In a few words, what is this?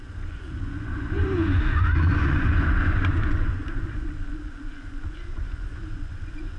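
wind noise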